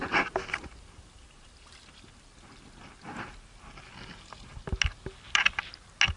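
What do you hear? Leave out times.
Water splashing around a kayak: paddle strokes and small waves slapping the hull.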